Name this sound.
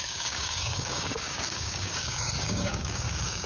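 wood stove fire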